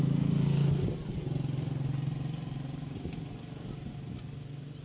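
A motor vehicle's engine passing close by: loudest in the first second, then dropping a little in pitch and fading away over the next few seconds.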